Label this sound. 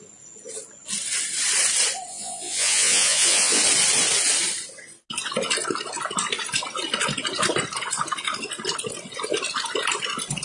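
stream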